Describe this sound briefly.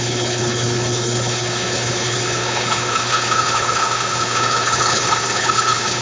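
Bandsaw running steadily while its blade cuts a tenon cheek into a wooden workbench stretcher.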